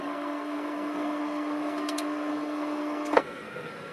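Portable induction cooktop heating a pan of broth toward the boil, running with a steady hum and a low held tone. About three seconds in it cuts off with a click and a different, higher-pitched steady hum takes over.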